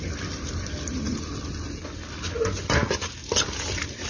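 A tempering of garlic, chillies and curry leaves sizzling in oil in a metal wok. About three seconds in, a metal spoon starts stirring it, scraping and clinking against the pan.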